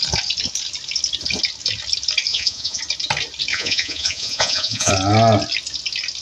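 Hot cooking oil crackling in a wok as a batch of chicken deep-fries: a dense, steady patter of tiny pops. A man's short voiced hum comes about four and a half seconds in.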